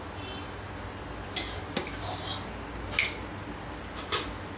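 Steel spoon scraping and clinking against the inside of a stainless steel pot as thick set curd is scooped out: a handful of short scrapes and clinks, the sharpest a little past two and a half seconds in.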